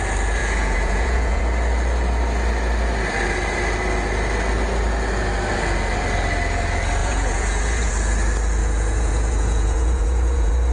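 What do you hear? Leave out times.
UAZ-469 engine running with a heavy steady low rumble as the vehicle is winched forward through deep snow, its front wheels turning in the snow.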